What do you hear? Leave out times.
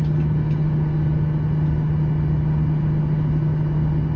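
Steady in-cabin drone of a Boeing 737-800 in flight: its CFM56-7B turbofan engines and the airflow over the fuselage, a strong low hum with steady higher tones.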